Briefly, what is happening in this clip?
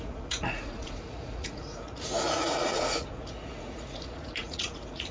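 Ramen noodles slurped from a bowl in three short rushes.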